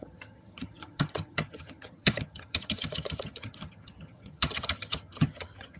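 Typing on a computer keyboard: a few scattered keystrokes, then two quick runs of key clicks, one a little before halfway and one near the end, as a web address is entered.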